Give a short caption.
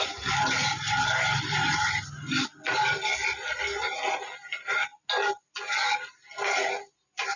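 Steel spoon stirring sugar and water in a metal frying pan, a run of gritty scraping strokes against the pan with a light metallic ring; the sugar has not yet dissolved into the syrup.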